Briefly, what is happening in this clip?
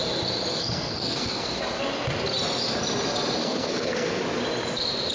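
Indoor futsal play: shoes squeaking on the court floor, with the odd thud of the ball being kicked or bouncing, echoing in a large gym.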